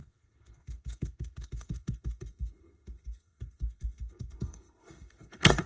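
A handheld ink dauber tapped rapidly, about eight taps a second, pouncing toffee ink through a stencil onto paper, in two runs with a short pause between them. A louder short clatter comes near the end.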